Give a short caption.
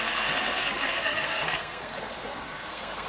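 Fast-flowing creek water rushing steadily.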